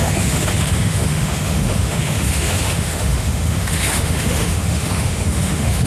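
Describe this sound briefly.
Wind rumbling on the microphone over river water lapping gently at the shore, with a few faint splashes or ticks.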